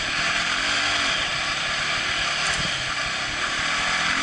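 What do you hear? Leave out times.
ATV (four-wheeler) engine running on a dirt trail, revving up and easing off several times over a steady rushing noise, with a few sharp knocks.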